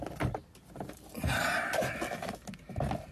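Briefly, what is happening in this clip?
Plastic catches and curtain runners clicking and rattling in a motorhome's aluminium window track.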